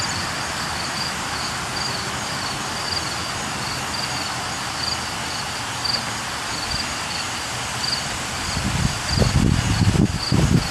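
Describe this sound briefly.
Insects chirping: a steady, evenly pulsing high chirp, with a higher trill that comes and goes, over a faint low rumble.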